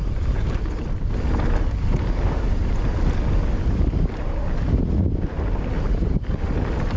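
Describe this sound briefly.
Wind noise on the microphone over the sound of mountain bike tyres rolling down a dirt and gravel trail, steady throughout.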